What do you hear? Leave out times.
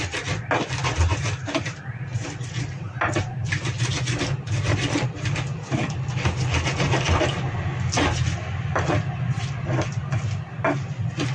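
Pestle grinding a spice paste of shallots, garlic, chillies and shrimp paste in a cobek (Indonesian mortar): irregular scraping and knocks against the mortar, over a steady low hum.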